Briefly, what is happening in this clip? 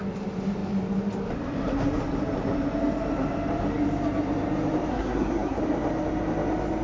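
Seoul subway Line 2 train running, heard from inside the car: a steady rumble of wheels on track.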